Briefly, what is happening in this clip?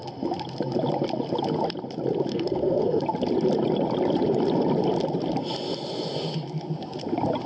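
Scuba diver breathing through a regulator underwater.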